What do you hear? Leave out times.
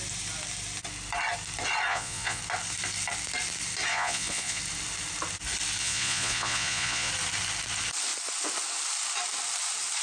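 Diced ham and carrot sizzling in hot oil in a nonstick frying pan, stirred with a metal spoon that scrapes and clicks against the pan.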